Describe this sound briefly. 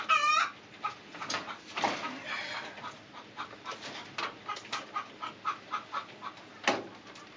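Chickens clucking on and off throughout.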